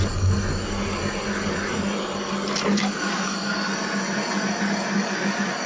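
Handheld propane torch burning with a steady hissing flame as it heats a plastic water line to soften it for pushing over a barb fitting. A deeper rumble fades about one and a half seconds in, and there is one short tick about two and a half seconds in.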